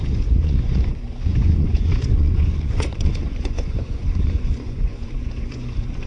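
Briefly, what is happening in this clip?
Mountain bike riding fast over a dirt and gravel trail: a continuous rumble of knobbly tyres over roots and stones.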